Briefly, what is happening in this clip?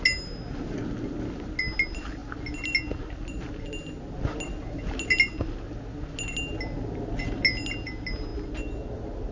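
A small metal bell tinkling in irregular single strikes and short clusters, each a clear high ring.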